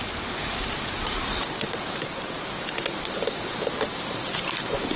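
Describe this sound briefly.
Running water of a forest stream, a steady rush.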